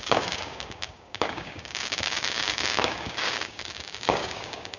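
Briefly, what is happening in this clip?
Consumer aerial fireworks firing in quick succession: a continuous hiss with many sharp pops and bangs as shells launch and burst overhead.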